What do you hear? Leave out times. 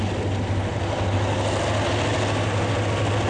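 Diesel locomotives of a freight train, led by GTW 5856, drawing closer with their engines running in a steady, deep drone that grows louder.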